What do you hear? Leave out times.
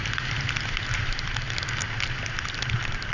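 Raindrops hitting a moving camera, a dense run of sharp irregular ticks, over a steady hiss from the wet road and a low rumble.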